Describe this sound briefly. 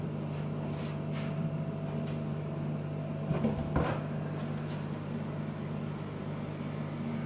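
Electric grooming clippers running with a steady hum while trimming a dog's paw.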